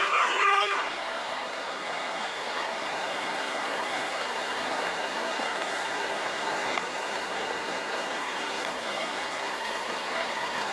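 A vehicle horn toots once, for about a second, near the start. After it, an articulated city bus drives past on a wet road with a steady hiss of tyres on wet asphalt and engine noise.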